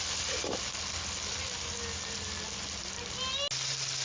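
Onions frying in oil in a large metal kadai, a steady sizzle, with one knock of the stirring spoon about half a second in. About three and a half seconds in it cuts abruptly to a louder sizzle, with sliced tomatoes now frying in the oil.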